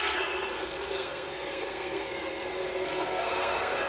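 A movie trailer's soundtrack playing through a TV: a steady low drone with an even hiss over it and no voice.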